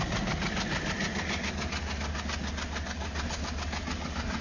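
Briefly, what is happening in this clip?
Twin ALCo diesel locomotives with ALCo 251 sixteen-cylinder engines chugging under power as a train runs by, with wheels clattering steadily over the rail joints.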